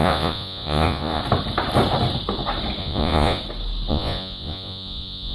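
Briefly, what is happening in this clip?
Clear plastic blister packs of Christmas decorations being handled: irregular crinkles and clicks of thin plastic.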